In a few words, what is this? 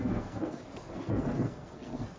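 thunderstorm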